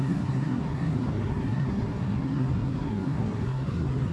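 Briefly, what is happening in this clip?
Steady low hum of a supermarket's refrigerated display cases and ventilation.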